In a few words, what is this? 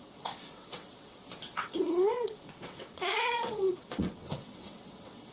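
cat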